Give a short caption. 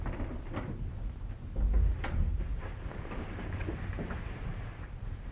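Hiss and crackle of an old optical film soundtrack.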